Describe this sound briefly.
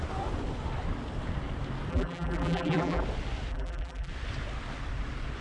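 Strong wind buffeting the camera microphone: a loud, uneven rumble.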